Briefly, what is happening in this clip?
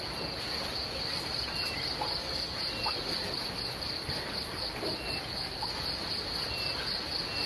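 A chorus of crickets trilling steadily in a fast-pulsing high note over an even hiss.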